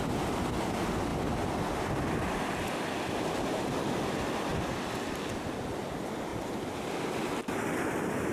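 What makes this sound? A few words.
surf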